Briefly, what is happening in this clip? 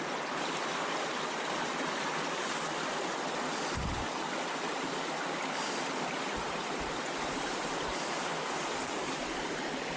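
Steady rush of creek water running through a beaver dam.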